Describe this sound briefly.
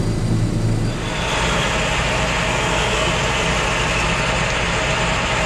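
MIG welder tack-welding steel square tubing.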